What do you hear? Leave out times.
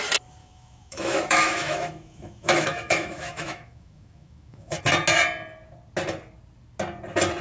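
Metal tongs scraping and clinking against a stainless steel tray and the silver pencil parts in it, in irregular bursts.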